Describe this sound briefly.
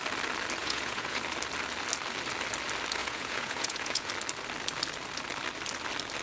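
Soft rain falling steadily, with individual drops ticking sharply here and there through the even hiss.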